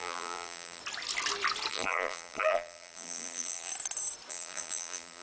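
Young Dobermann barking twice, about half a second apart, a little over one and a half seconds in.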